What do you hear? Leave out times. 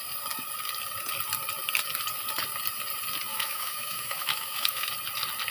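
Sliced onions frying in oil in an aluminium pot.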